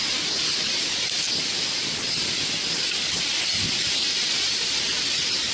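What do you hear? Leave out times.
Light clicks and knocks of plastic PVC pipe pieces and fittings being handled and set down.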